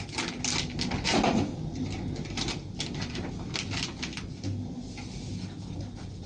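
Small clicks, taps and scrapes of a spoon and containers being handled, with one louder knock about a second in.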